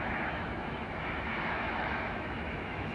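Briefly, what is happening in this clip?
Jet engines of a Boeing 767-300ER (Rolls-Royce RB211s) heard from afar as it rolls along the runway after landing. A steady engine noise that swells a little at times, with a faint whine slowly falling in pitch.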